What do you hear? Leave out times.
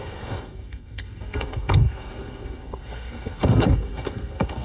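Hands pushing and pressing an RCD330 Plus head unit into its slot in a Volkswagen Golf Mk5 dashboard: scattered plastic clicks and taps.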